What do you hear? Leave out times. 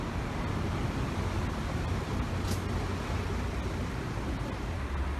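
City buses running through a station bus terminal's turning loop.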